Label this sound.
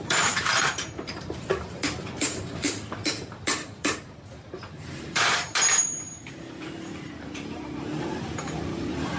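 hammer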